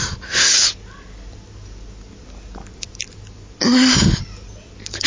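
A tearful woman sniffling and breathing. A sharp sniff comes about half a second in, a short voiced sigh about four seconds in, and another sniff near the end.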